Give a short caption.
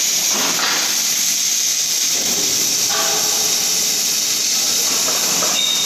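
Portable CNC plasma cutter's torch cutting steel plate: a steady, loud hiss of the plasma arc and compressed air.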